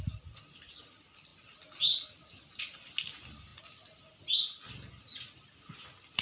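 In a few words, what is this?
sparrow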